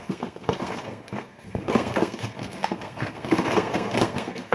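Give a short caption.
Rummaging through a box of toys and odds and ends: irregular knocks and clatters of items being handled, shifted and set down.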